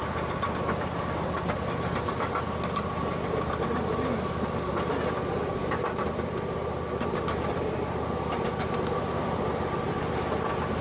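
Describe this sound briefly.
Miniature ride-on train rolling along its track: a steady running noise with scattered clicks of the wheels over the rail joints.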